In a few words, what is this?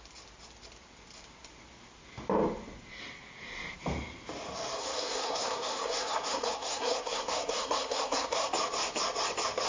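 scrubbing brush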